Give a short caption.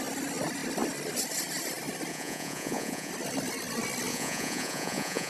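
Mahindra Yuvo Tech 275 DI tractor's diesel engine running steadily under heavy load, with the tractor's rear wheels dug deep into paddy-field mud.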